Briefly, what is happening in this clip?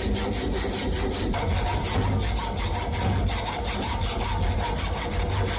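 Woodworking on a wooden handle: a few sharp taps.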